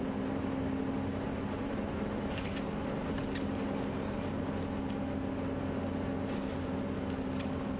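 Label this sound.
bus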